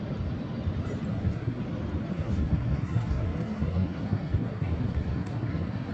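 PKP Intercity EP07 electric locomotive passing beneath, its wheels and running gear giving a steady low rumble on the rails.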